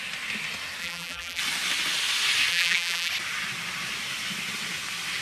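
Hornby OO gauge Terrier model locomotive and its two wagons running on the track: a steady hiss of motor and wheels. It steps louder about one and a half seconds in.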